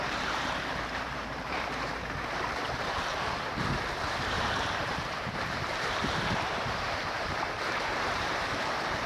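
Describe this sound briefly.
Small waves washing and lapping steadily against a rocky shoreline, with wind gusting on the microphone in a few low thumps.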